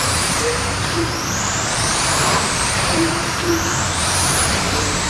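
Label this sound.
RC car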